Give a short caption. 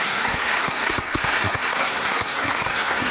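A large seated audience applauding steadily, with many hands clapping at once.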